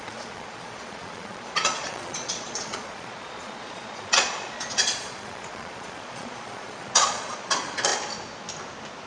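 Scattered sharp clinks of dishes and spoons against the monks' alms bowls as food is put into them, in small clusters of two or three, some ringing briefly, over a low steady room hiss.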